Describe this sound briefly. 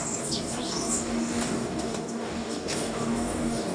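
Many small birds chirping and calling together.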